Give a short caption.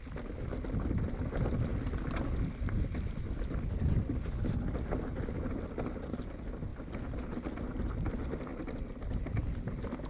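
A mountain bike riding a rough trail: a steady rush of wind over the microphone, tyre noise, and many small knocks and rattles from the bike over the ground.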